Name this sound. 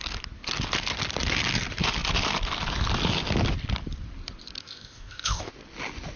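chip bag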